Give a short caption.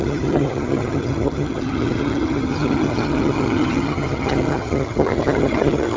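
Hidromek crawler excavators' diesel engines running steadily under working load as they dig and swing, a continuous hum with scattered brief knocks.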